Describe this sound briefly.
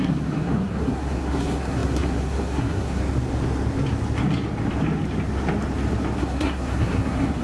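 Komatsu PC130F-7 hydraulic excavator's diesel engine running under load, its tone coming and going as the hydraulics work.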